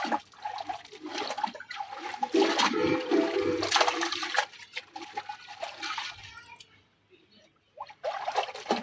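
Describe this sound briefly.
Water splashing, trickling and dripping in a plastic tub as wet clothes are lifted out of laundry-blue rinse water and wrung out by hand, with a hose running into the tub.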